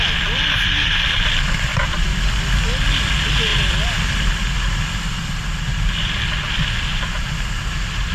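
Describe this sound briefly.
Tandem paraglider takeoff: feet running and crunching in snow.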